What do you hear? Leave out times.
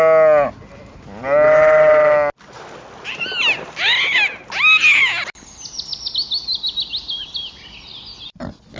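A string of different animal calls, one after another with short gaps between them.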